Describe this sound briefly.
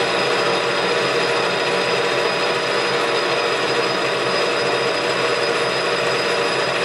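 Metal lathe running.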